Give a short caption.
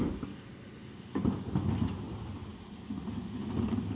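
Mercedes Econic refuse lorry emptying wheelie bins: its diesel engine runs steadily while the rear Terberg bin lift raises and tips blue recycling bins, with repeated knocks and clatter of the bins and their contents falling into the hopper.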